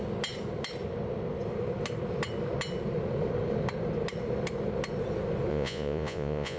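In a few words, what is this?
hammer and anvil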